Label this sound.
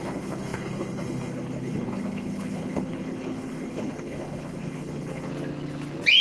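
bird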